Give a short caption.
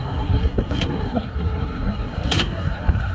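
Small electric car driving on a paved road, heard from inside: steady tyre and road rumble with wind and a faint whine.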